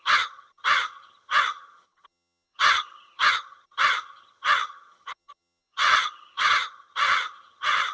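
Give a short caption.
Crow cawing.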